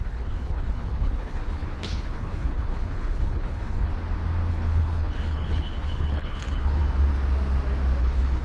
Standing in front of the Cathedrale Notre Dame. The sound of the passing by traffic and steps on the stairway to the church - hen the sound of the hour bell play of the church.
international city scapes and topographic field recordings